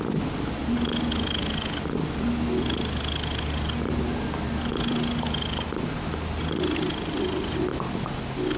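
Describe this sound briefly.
Maine coon cat purring softly.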